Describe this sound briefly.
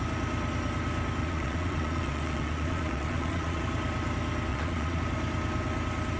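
Sinotruk HOWO dump truck's diesel engine running as the truck backs away.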